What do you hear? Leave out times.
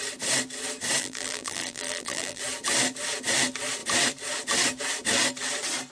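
Large coarse-toothed folding saw crosscutting a log by hand in steady, rapid back-and-forth strokes.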